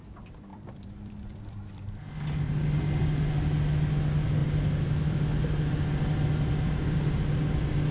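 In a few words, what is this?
machinery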